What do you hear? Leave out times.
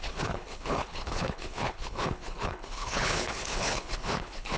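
Refrozen shaved ice being bitten and chewed, a fast, continuous run of crisp crunches.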